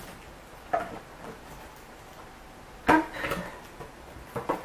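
Handling noise from plastic CD sleeves holding cutting dies as they are shuffled: a few short clicks and rustles, the loudest just after three seconds in.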